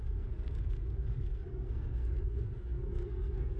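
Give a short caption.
Wind buffeting the microphone of a camera on a moving bicycle: a steady, loud rumble with a constant low hum and a few faint ticks.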